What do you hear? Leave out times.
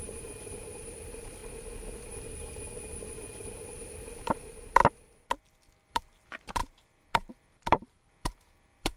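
Knife chopping on a wooden cutting board.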